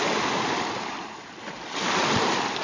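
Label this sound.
lake waves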